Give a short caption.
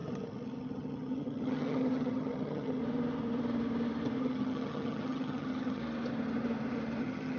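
Ferguson P99 race car's engine running at a steady pace close alongside, mixed with a moving car's own engine, road and wind noise.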